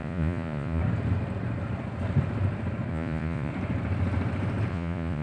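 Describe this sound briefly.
Wind buffeting the microphone over a steady low rumble from the idling engines of the passenger ship KL Laksamana Malahayati at its berth, with irregular gusts.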